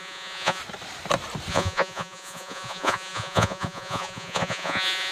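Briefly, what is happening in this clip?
Hard plastic clicking and knocking as the cabin-filter cover on an Opel Zafira's heater housing is handled and pressed shut.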